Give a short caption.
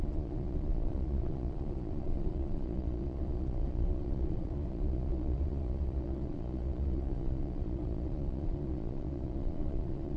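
Inside the cabin of an Airbus A320 near the wing: the jet engines and airframe give a steady low rumble with a constant hum over it as the airliner taxis onto the runway.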